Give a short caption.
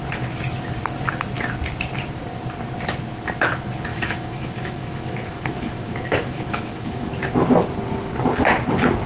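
Toy poodle chewing a dental chew on a plastic mesh toilet tray.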